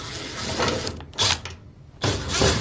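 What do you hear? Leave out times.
Power screwdriver backing out sheet-metal screws from a dryer's front, running in several short bursts with a steady high whine, with small clicks between the bursts.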